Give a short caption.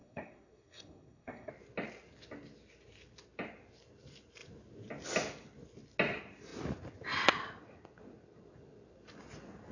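Irregular soft taps and knocks of a gloved hand pressing and patting a ball of dough on a floured board.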